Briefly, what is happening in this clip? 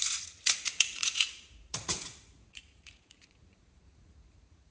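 Plastic toys and containers handled over a tray of slime: scattered light plastic clicks and rustles.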